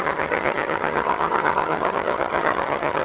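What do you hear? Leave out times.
Dapol O gauge Terrier model locomotive running with a train of freight wagons on Peco set track: a steady motor whir with rapid clicking of the wheels on the rails, growing louder and softer as the train comes round the curve.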